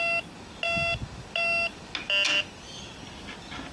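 MD-9020C metal detector beeping as its coil is passed over a dollar coin: three identical short beeps about three-quarters of a second apart, then a brief rougher-sounding tone with a click.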